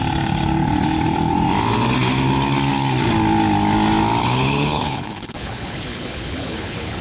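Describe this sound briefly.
Sport quad's engine revving hard and easing off as the rider holds wheelies, its pitch rising and falling.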